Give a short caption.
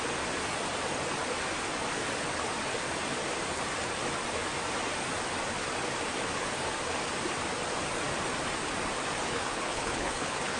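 Steady rush of bubbling and moving water from an aquarium's aeration and filter flow, even throughout.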